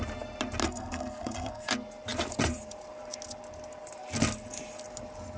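A handful of clicks and light metallic clinks from hands working on a radio-controlled crawler truck with small hand tools, the strongest about two seconds and four seconds in, over a faint steady hum.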